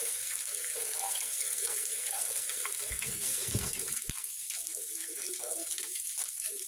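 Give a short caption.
Fried eggs sizzling in bacon grease in a cast iron skillet: a steady hiss with small crackles and pops.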